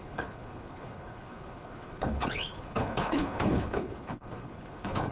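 A bedroom door swinging shut: its hinge gives a short rising squeak about two seconds in, followed by a few knocks as the door closes and latches. A steady hiss runs underneath.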